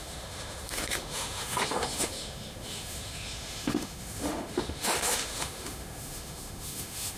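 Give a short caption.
Hands crumbling clumps of dry, dusty sand and brushing through loose sand, giving short crunching rustles at irregular intervals.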